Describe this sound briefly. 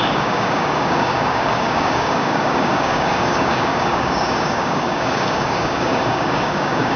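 Steady, even rushing background noise with no distinct events.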